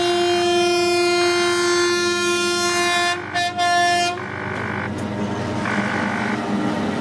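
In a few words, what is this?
locomotive horn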